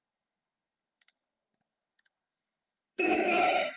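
A few faint clicks, then about three seconds in a single loud, short vocal noise from a person, under a second long.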